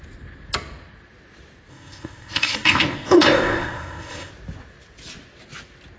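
A few light clicks and knocks, then a sharp metallic clank about three seconds in that rings briefly with a single tone as it fades.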